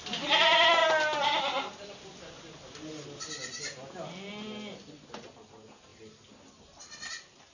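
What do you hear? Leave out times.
Goats bleating, about eight separate calls from several animals.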